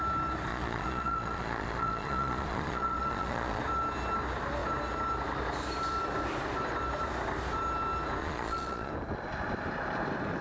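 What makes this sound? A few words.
reversing alarm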